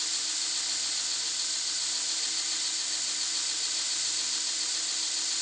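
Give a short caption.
2x72 belt grinder running steadily with the motor turned down on its VFD: an even electric-motor hum under a high hiss from the abrasive belt running over the wheels.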